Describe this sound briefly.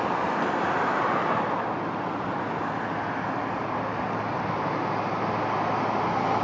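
Heavy trucks of a slow convoy running toward the microphone, among them a tractor-trailer hauling a railway car.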